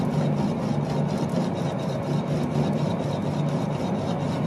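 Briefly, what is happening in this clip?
Centre lathe running with a four-jaw chuck turning an off-centre mild steel bar: a steady motor and gearbox hum with a faint regular pulse.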